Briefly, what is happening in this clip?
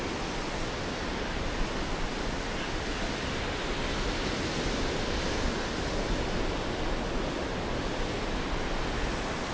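Gulf of Mexico surf breaking on a sandy beach, a steady rushing wash of waves, with wind buffeting the microphone in deep gusts now and then.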